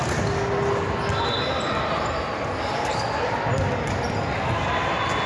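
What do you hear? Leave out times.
Volleyball play in a large gym: balls being struck and bouncing on the hardwood floor in scattered sharp knocks, with players' and spectators' voices throughout.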